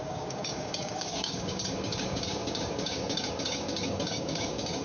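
Fried rice stir-fried in a wok over a gas burner that runs with a steady rumble; the steel ladle scrapes and tosses the rice against the wok in regular metallic strokes, about three a second, starting about half a second in.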